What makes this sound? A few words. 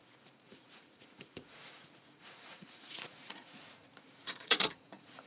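scissors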